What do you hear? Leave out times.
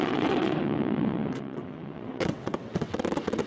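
Aerial fireworks going off in quick succession: many sharp bangs and crackles.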